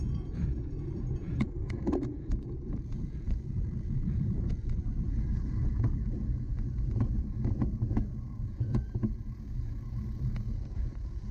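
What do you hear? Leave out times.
Cyclocross bike being raced over a rough course: a steady low rumble of wind and tyres on the microphone, with scattered clicks and rattles from the bike.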